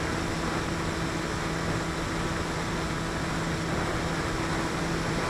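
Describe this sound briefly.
Electric motor and propeller of a battery-powered radio-controlled aircraft, heard through its onboard camera.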